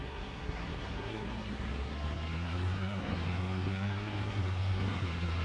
Ultra lightweight practice ... 125 ... 250 ... 400 ... two strokes / four strokes ... Bob Smith Spring Cup ... Olivers Mount ... Scarborough ... open lavalier mics clipped to sandwich box ...
Scarborough, UK, 22 April, 10:49